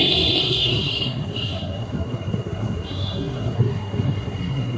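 Road traffic heard from a moving vehicle: steady engine and road noise, with a vehicle horn sounding for about two seconds near the start and a short horn blast about three seconds in.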